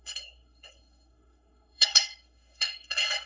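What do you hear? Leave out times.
Chopsticks and a metal pot knocking and clinking against a ceramic plate while noodles are scraped off onto it.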